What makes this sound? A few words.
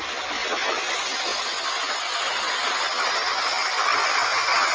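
surf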